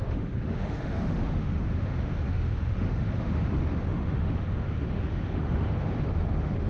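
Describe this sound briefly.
Wind buffeting the microphone of a bicycle being ridden: a loud, steady rush with a deep rumble.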